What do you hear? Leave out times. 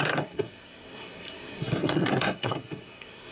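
Large pipe wrench turning an old skin-fitting valve on a boat's hull, giving metal clicks and grating in four short bursts.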